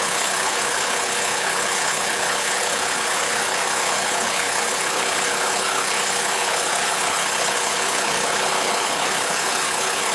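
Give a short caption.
Small gasoline engine of a 1-inch centrifugal water transfer pump starting.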